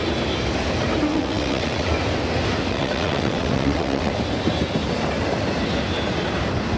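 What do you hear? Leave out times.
Long intermodal freight train of trailers on flatcars passing steadily: continuous rumble and clatter of wheels on rail, with a faint high wheel squeal now and then.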